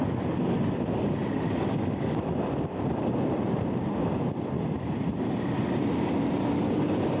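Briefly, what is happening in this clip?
Honda Transalp V-twin motorcycle at road speed: steady engine and road noise under heavy wind rush on the camera microphone.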